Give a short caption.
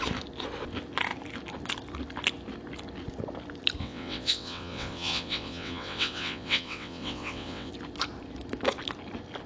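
Close-miked biting, crunching and chewing of sauce-coated fried chicken drumsticks, with many sharp crunches of the crisp breading between quieter chewing.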